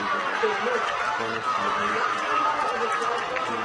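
Many voices at once: a studio crowd shouting and chattering, with no clear words.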